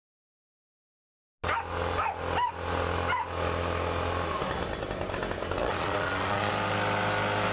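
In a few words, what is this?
dog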